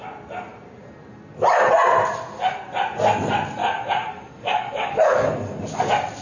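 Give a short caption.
A pack of street dogs fighting.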